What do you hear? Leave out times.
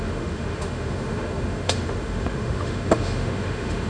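Metal engine parts clinking and knocking on a steel workbench as an air-cooled cylinder block is wiped and handled: a few light clicks.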